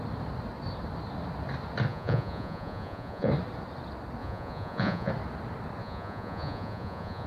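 Several sharp knocks at irregular intervals, some in quick pairs, the loudest about three and a half seconds in, over a faint steady background hiss.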